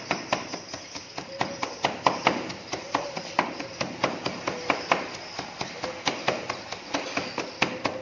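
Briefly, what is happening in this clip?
Wooden pestle pounding garlic and chilies in a wooden mortar.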